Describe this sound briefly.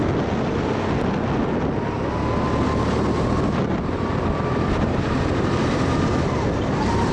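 Indoor go-kart driven hard around a track: a continuous engine note that climbs in pitch along the straights and drops back over and over as it brakes for the corners.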